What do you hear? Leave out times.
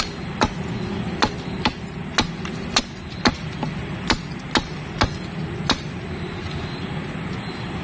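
Wood being chopped with a blade.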